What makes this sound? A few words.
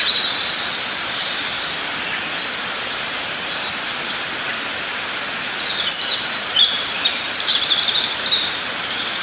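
birds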